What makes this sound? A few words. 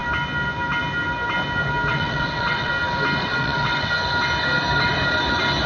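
light rail train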